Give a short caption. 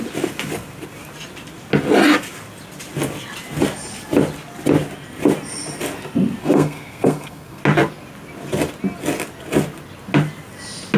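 Kitchen knife chopping on a plastic cutting board.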